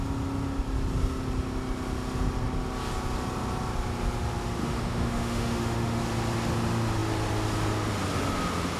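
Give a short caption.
Motorboat running at speed across open water: a steady engine drone under wind and rushing water.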